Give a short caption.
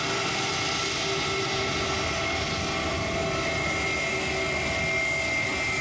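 Airbus A320 jet engines running at low ground power as the airliner taxis close by: a steady roar with a high whine.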